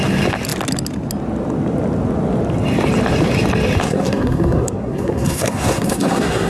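Handling noise from a Shimano Stella 3000HG spinning reel and rod while a hooked fish is played: irregular clicks, knocks and rubbing as the reel is cranked and gripped.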